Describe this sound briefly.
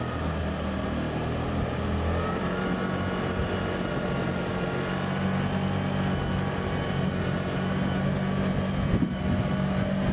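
Engine of an amphibious all-terrain vehicle running steadily under load while driving through water, its pitch shifting a few times, with the churn and splash of the water around it.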